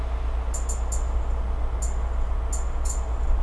Stotis, Vilnius, Lithuania - Vilnius train station platform
Vilnius train station platform sounds; recorded with ZOOM H5.